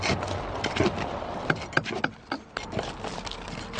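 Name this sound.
shingle debris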